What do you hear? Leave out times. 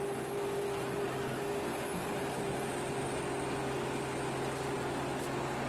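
Morbark HT1684 Predator stump shredder, powered by a Caterpillar C12 six-cylinder turbo diesel, running steadily. It gives an even drone with a steady low hum and a faint high whine that drifts slightly lower.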